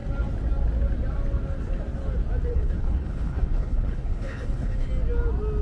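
Busy city street ambience at a pedestrian crossing: a crowd's mixed chatter over a steady low traffic rumble, with a held tone that steps down in pitch twice.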